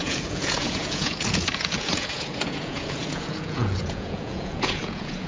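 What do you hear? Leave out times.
Footsteps crunching through dry cane stalks and dead leaves, with dry stalks rustling and scraping against the body, in irregular crackles.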